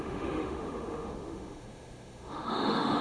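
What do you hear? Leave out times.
A woman breathing slowly and deeply, faint and airy.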